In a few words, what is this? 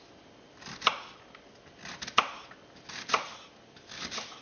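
knife chopping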